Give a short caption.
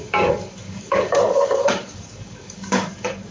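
Wooden spatula stirring onion and garlic frying in oil in a granite-coated pot.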